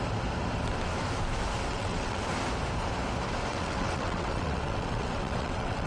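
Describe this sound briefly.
Car driving through hurricane wind and rain on a wet road, heard from inside the car: a steady rush of tyre spray, rain and wind on the body.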